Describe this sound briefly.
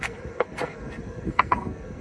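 Kitchen knife chopping on a wooden cutting board: a dozen or so sharp, uneven knocks over a faint steady hum.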